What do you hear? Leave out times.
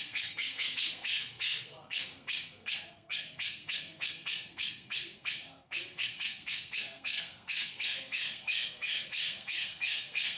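Grey-cheeked bulbul (cucak jenggot) giving its harsh, rapid chattering 'beset' call.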